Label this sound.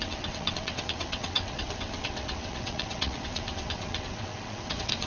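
computer keyboard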